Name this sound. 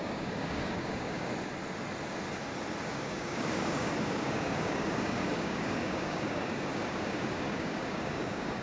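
ambient noise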